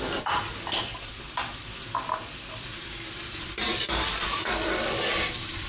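Scarlet prawns sizzling as they sauté in a frying pan, with a few sharp utensil clicks in the first two seconds; the sizzle grows louder about four seconds in.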